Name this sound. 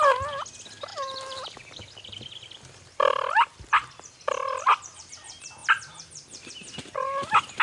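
turkey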